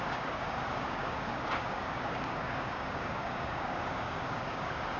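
Steady road traffic noise from cars and a van stopped or creeping along the street, with a couple of faint clicks in the first two seconds.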